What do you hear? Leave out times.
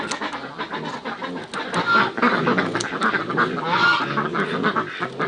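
Domestic geese and ducks calling in a farmyard.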